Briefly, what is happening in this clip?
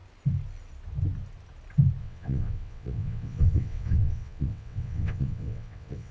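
Small waves slapping against the hull of a bass boat.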